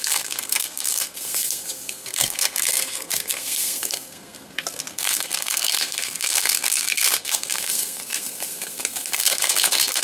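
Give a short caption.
Small plastic sachets of powdered gelatin being torn open and crinkled in the hands.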